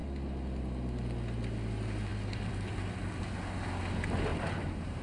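Low, steady engine rumble of a car rolling slowly past, growing louder and then easing off after about four and a half seconds.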